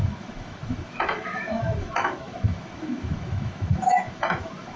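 Computer mouse clicking a few times, single sharp clicks spread a second or so apart.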